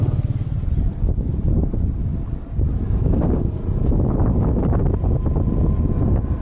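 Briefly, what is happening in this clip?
Wind buffeting the microphone over the steady running and road noise of a moving motorbike.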